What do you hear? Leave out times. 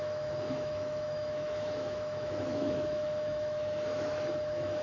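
Canister vacuum cleaner running steadily with a constant whine.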